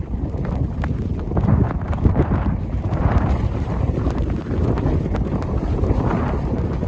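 Blizzard wind buffeting the microphone, a loud rumble that rises and falls in gusts, with the hiss of wind-driven snow.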